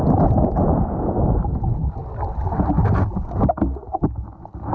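Muffled rushing and rumbling of water heard underwater as a freediver swims, easing off partway through, with a few sharp clicks or knocks near the end.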